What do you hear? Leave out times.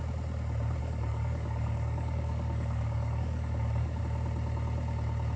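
JCB 3DX backhoe loader's diesel engine idling steadily, with a couple of slight swells in engine speed.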